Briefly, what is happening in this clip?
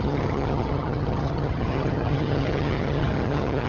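Wind buffeting the microphone, over small waves lapping at the shoreline.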